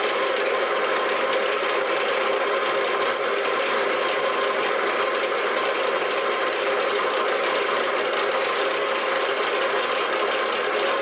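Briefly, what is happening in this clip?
A few clicks and knocks as a wooden board is set in a machine vise.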